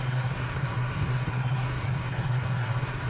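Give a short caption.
Towboat's engine running steadily under load while towing a large cabin cruiser, a constant low hum with a few higher steady tones over it.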